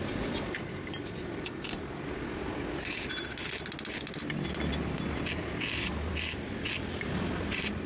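Stick welding arc crackling and spitting, with a run of sharp strikes from about three seconds in, as spot welds are laid on the broken wheel bearing's outer race in a Honda CD 70 rear sprocket hub. The welds heat the jammed race so that it lets go of its seat.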